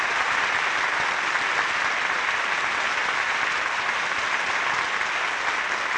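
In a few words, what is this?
applause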